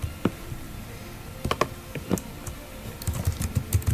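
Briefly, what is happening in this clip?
Typing on a computer keyboard.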